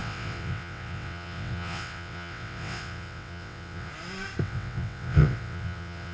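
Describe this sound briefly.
Off-road dirt bike engine revving in uneven surges, its pitch wavering up and down, with knocks and scrapes on a rocky trail climb.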